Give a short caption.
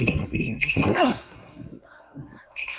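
Badminton doubles rally on a wooden sports-hall floor: a string of sharp racket hits on the shuttlecock and shoes squeaking and thudding on the court, with players' voices, in an echoing hall.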